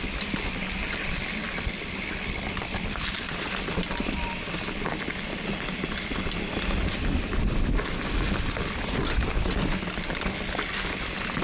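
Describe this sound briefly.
Mountain bike being ridden along a dirt forest trail: tyres rolling over dirt and roots.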